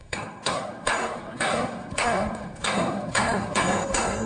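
Claw hammer striking a 6208-2RS sealed ball bearing to drive it into its steel housing on a bagger concrete mixer, about ten sharp metallic blows at roughly two a second, each with a short ring. The bearing is being knocked in until it sits fully home.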